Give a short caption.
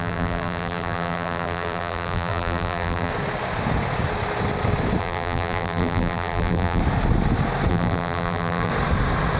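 Diesel engine of an old Mercedes-Benz cargo truck running at low speed as the truck creeps forward.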